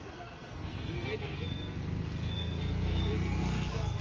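Low rumble of a road vehicle running, growing louder about a second in, with faint voices underneath.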